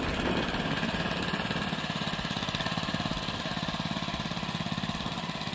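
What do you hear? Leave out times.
Honda FJ500 DLX tiller's small single-cylinder four-stroke engine running steadily under load as its spring tines churn through soil.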